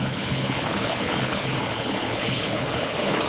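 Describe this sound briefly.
Mil Mi-17 transport helicopter idling on the ground with its rotors turning: a loud, steady rotor and twin-turbine racket with a constant high turbine whine.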